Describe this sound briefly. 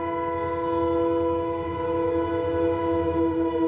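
Multi-note air horn of a diesel locomotive hauling an express train: a short blast.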